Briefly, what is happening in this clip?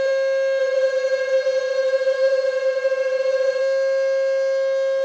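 Sentry 14V outdoor warning siren sounding its steady Alert signal: one loud tone held at a single pitch throughout, with no rise or fall.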